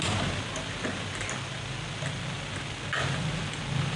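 Two light clicks about three seconds apart from wires and small parts being handled on a plastic lamp casing during soldering, over faint steady room noise.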